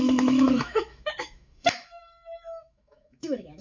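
A vocal drum roll: a held, fluttering rolled "brrr" made with the voice, which stops about a second in. A single sharp clap or slap follows near the two-second mark, then a few short, soft vocal sounds.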